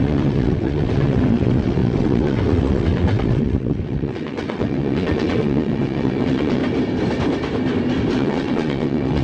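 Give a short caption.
Passenger coaches of an express train rolling past at speed.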